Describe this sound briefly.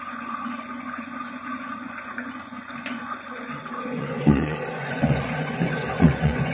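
Front-loading washing machine in a wash with shoes in the drum.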